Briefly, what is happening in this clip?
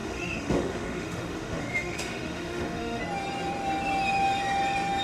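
Tobu 100 series Spacia electric train moving past with clicking wheels and brief high wheel squeals.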